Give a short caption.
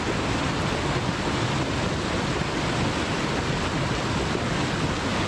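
Waterfall in flood: a steady, loud rush of heavy water.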